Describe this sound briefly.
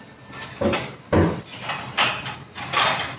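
Kitchen utensils and dishes clattering as they are handled at a sink.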